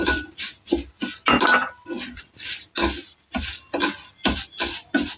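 Hand mixing semolina with lassi in a glass bowl: a run of irregular light clicks and taps against the glass, a few a second.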